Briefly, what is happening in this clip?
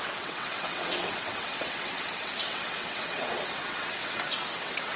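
Steady rush of running water.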